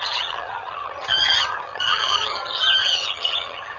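Birds chirping and calling in a busy chorus of short rising and falling notes, with louder calls at about one and a half, two and three seconds in.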